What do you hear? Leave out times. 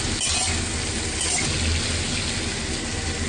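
Drumsticks and squash sizzling in hot oil in a steel kadai, with a steel spatula scraping and clicking against the pan.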